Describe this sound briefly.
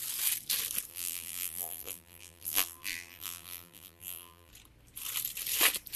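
Thin plastic grocery bags rustling and crinkling in irregular bursts as items are scanned and packed at a self-checkout, with clicks and knocks of items handled and set down, and a few short beeps.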